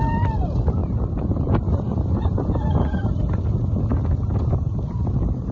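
Wind buffeting the microphone over the steady rumble of a Slinky Dog Dash roller coaster train running along its track, with a couple of held high notes near the start.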